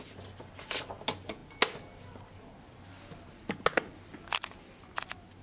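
A dozen or so sharp clicks and taps at irregular intervals, some in quick pairs, over a low steady hum.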